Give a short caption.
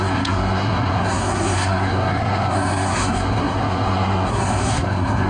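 Kukri blade being stropped on a wooden paddle strop.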